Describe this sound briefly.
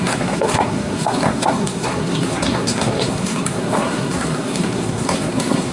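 Terrier mix dog eating canned wet food mixed with kibble: faint, mushy chewing with many small irregular clicks.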